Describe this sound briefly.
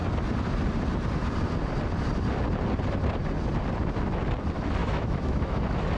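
Steady wind buffeting on the microphone of a camera moving along at road speed, with the vehicle's road and engine noise underneath.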